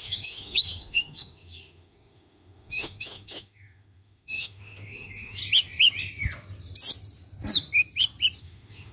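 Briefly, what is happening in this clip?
Male Van Hasselt's sunbird (kolibri ninja) singing: rapid bursts of high chirps, twitters and fast trills with short pauses between them.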